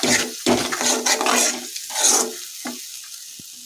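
Steel spoon stirring and scraping thick tomato-onion masala around a metal kadai, the paste sizzling as it fries in oil until the oil separates. The strokes come about three a second and stop about two and a half seconds in.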